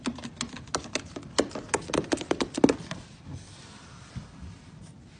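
A quick run of light taps and clicks on a wooden floor, several a second, stopping about three seconds in.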